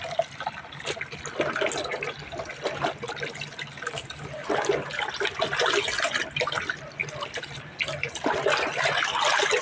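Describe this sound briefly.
Water splashing and gushing into a plastic tub, with many small wet clicks and knocks.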